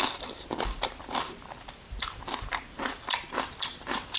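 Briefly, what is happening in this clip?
Close-up crunching and chewing of a mouthful of crispy bánh xèo (Vietnamese rice-flour crepe) with fresh greens.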